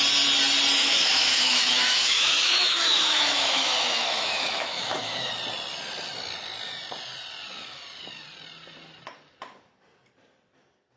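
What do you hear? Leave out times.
Power tool running, its pitch dipping and rising as it works.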